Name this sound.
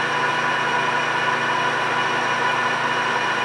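lathe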